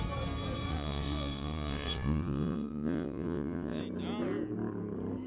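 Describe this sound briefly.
Muscle-car engines running among people shouting.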